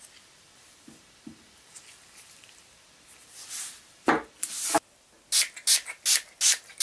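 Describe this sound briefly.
Sandpaper rubbing on the edge of a clear cast epoxy-resin block. It starts as about ten slow, separate strokes.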